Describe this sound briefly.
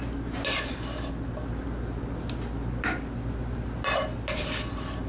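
A spatula and fork clinking and scraping against a sheet pan, a frying pan and a ceramic plate as food is served: about a dozen scattered clicks and scrapes.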